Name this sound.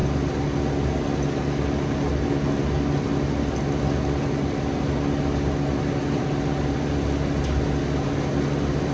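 rain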